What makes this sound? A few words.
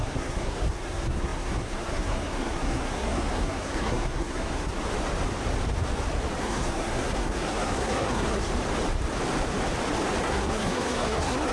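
wind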